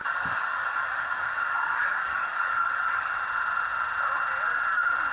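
Receiver audio from a Bitx40 40-metre SSB transceiver tuned to 7.240 MHz lower sideband: a steady hiss of band noise squeezed into the narrow voice passband of its crystal filter, with no clear voice on frequency.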